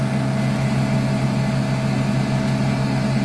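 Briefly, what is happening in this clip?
New Holland CX6.80 combine harvester running steadily at working revs as it cuts wheat and unloads grain through its auger into a trailer alongside. A constant low hum with a steady whine above it.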